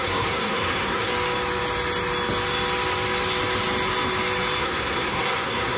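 Vacuum cleaner running steadily, a constant rush of air with an even motor hum, as its hose wand is worked over the floor.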